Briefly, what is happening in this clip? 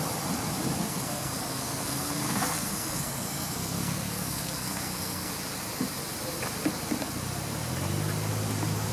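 Steady vehicle noise: car engines running and road traffic, with a low hum throughout.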